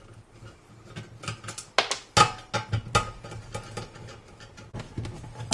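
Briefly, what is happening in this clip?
Screwdriver and sheet-steel parts of a flat-panel monitor's chassis being handled: scattered light metal clicks.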